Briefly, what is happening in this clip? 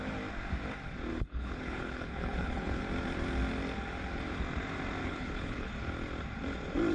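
Dirt bike engine running under load on a gravel trail, revving up and down as the throttle opens and closes.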